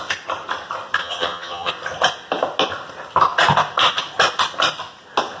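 Wooden spoon stirring thick chili of beans, corn and ground beef in a stainless steel pot: short, irregular wet clicks, several a second, louder about halfway through.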